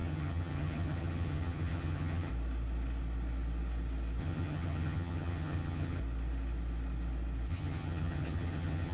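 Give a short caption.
Steady low rumble of a vehicle engine and road noise, as heard from inside while driving at an even speed.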